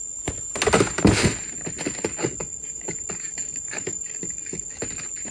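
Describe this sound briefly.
Cardboard-box deadfall trap dropping shut.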